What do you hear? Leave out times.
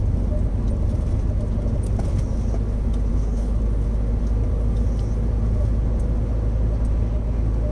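Truck engine running steadily under road noise while driving.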